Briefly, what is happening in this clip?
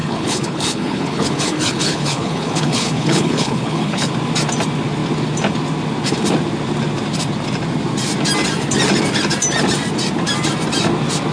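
Isuzu NPR350 4WD truck driving on a rough dirt track.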